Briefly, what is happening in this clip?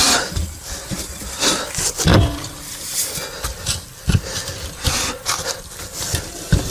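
Irregular knocks and clunks of hands-on repair work on an off-road vehicle's front axle.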